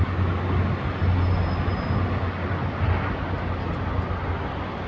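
Steady, distant roar of city street traffic heard from high above, with a strong low hum underneath.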